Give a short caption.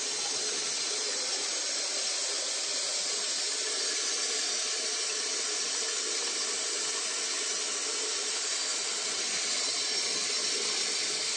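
Tap water running steadily into a shallow white basin and flowing down the drain, an even rushing noise that does not change.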